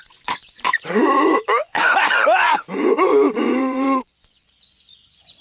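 A voice making short coughing, grunting sounds, then drawn-out groaning noises that stop about four seconds in.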